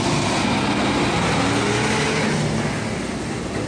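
A large truck's engine running as the truck pulls slowly past close by. It grows louder to a peak about halfway through, then fades.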